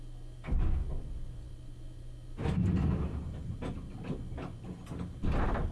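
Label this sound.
train interior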